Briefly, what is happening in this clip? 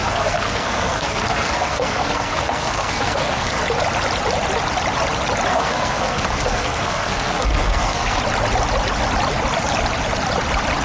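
Steady rushing of flowing water, even throughout, with a brief low rumble late on.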